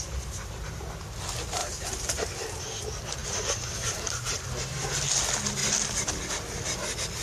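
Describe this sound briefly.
Two young dogs panting and scuffling as they tug on a rope toy.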